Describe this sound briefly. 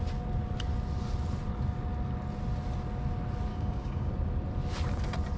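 Steady hum of a Minn Kota Terrova electric trolling motor pushing the skiff slowly, under a low rumble of wind on the microphone.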